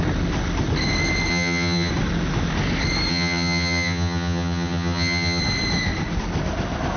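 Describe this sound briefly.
Loud steady mechanical rumble and rushing noise from the giant spider machine's hydraulic machinery.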